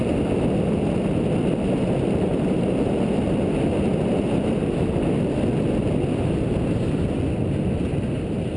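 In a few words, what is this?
wind and snow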